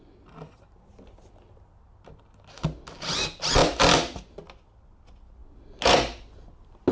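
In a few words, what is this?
cordless drill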